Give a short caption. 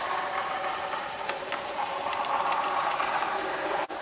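Bachmann 009 narrow-gauge Mainline Hunslet model locomotive running round a tight oval of track, hauling small V-tippler wagons. The small electric motor and wheels make a steady whirr and rattle that swells and fades as the train comes near and goes away, with occasional light clicks.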